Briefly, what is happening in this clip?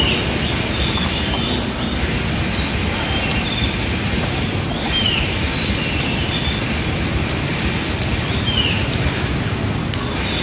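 Forest ambience.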